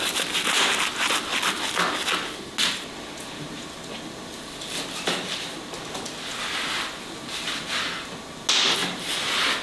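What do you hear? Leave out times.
Sprouted wheat grass and its matted roots being handled on a tray, crisp rustling and crackling with scattered sharp clicks.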